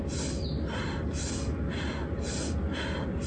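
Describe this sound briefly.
Rapid, rhythmic pranayama breathing.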